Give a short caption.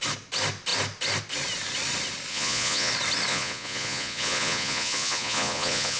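Cordless drill drilling out the rivets that hold a van's door speaker. It starts with a quick series of short bursts.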